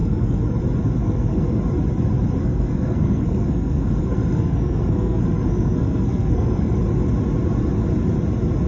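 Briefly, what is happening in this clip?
Airliner jet engines heard inside the cabin: a loud, steady rumble as the plane accelerates down the runway on its takeoff roll.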